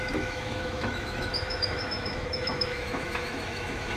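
ZT155 single-cylinder diesel engine of a homemade tractor running steadily with its V-belt drive, a steady mechanical hum. A few light ticks and a faint high chirping come through about one and a half seconds in.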